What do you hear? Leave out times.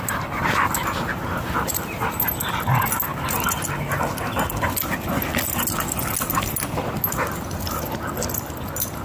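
A group of dogs, Airedale terriers among them, play-wrestling: faint panting and scuffling, with many short clicks and rustles.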